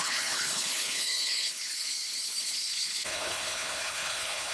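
Angle grinder grinding a steel shaft as it turns in a lathe, a high whine over a grinding hiss. About three seconds in, the sound changes abruptly to a steadier, lower hum over a rumble.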